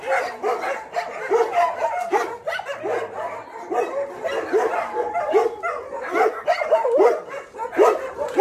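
Many dogs at a boarding kennel barking together, a continuous overlapping din of short barks with no let-up.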